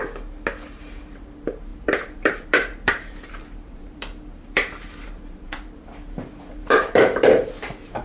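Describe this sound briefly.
A kitchen utensil clinking and scraping against a mixing bowl as thick cheesecake mixture is transferred into a mold. There are irregular knocks and taps throughout.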